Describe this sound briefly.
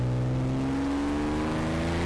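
Rally car engine under hard acceleration.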